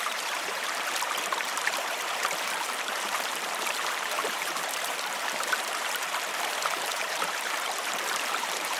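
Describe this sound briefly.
Water from a small cascade splashing over rocks into a stream pool: a steady, even rush without any deep rumble.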